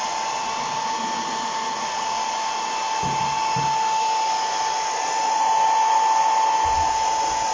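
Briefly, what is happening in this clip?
Handheld electric hair dryer running steadily, a constant whine over rushing air, with a few light knocks now and then.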